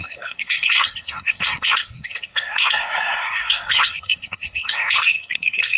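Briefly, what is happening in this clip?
Male common quail calling over and over in fast runs of sharp, high chirping notes.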